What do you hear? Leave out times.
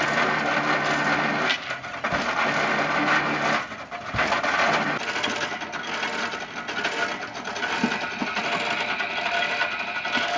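Motor-driven pile-rammer rig running.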